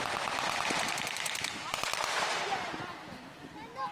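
Machine guns firing blanks in rapid continuous bursts, about ten rounds a second, breaking off a little before two seconds in; a few last shots follow, then the sound dies away.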